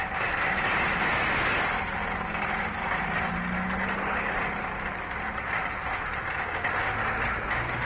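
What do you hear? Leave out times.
Shopping cart being pushed over parking-lot asphalt, a loud steady rattle of its wheels and wire frame.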